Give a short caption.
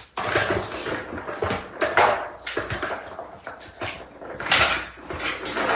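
Several kittens meowing amid a run of thumps and knocks as they jump and scramble on a wooden chest of drawers.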